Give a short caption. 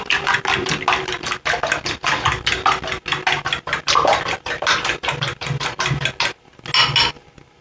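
A metal fork beating raw eggs in a ceramic bowl.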